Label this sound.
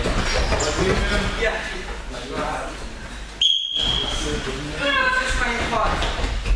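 signal tone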